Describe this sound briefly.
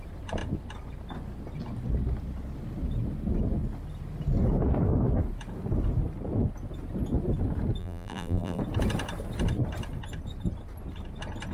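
Military-style Jeep driving along a bumpy dirt forest track: a low engine and chassis rumble under constant rattling and knocking of the body and fittings.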